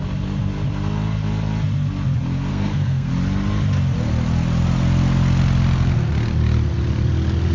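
ATV engines running close by, their revs rising and falling as the quads drive through deep muddy water, with the wash of the water hissing underneath.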